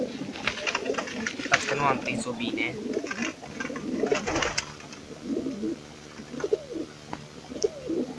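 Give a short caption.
Domestic pigeons cooing repeatedly, with a few sharp knocks and clatters of birds being handled in the loft.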